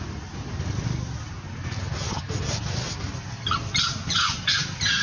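Long-tailed macaques give a run of harsh, high squeals and screeches from about one and a half seconds in, thickest in the last two seconds, over a steady low engine drone.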